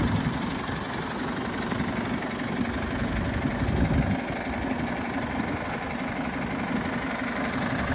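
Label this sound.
truck engine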